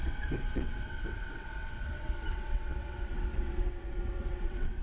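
Inside a JR East E231-series electric commuter train running between stations: the steady whine of its VVVF inverter and traction motors over a constant low rumble of wheels on rail, with a few brief knocks just under a second in.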